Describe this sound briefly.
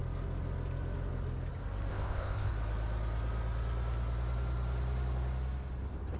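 Army wrecker truck's GMC 270 inline-six engine running as the truck is driven, a steady low rumble.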